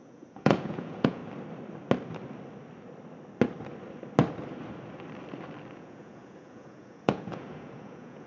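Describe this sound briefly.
Aerial firework shells bursting: about nine sharp booms, several in quick pairs, each trailing off in a rolling echo.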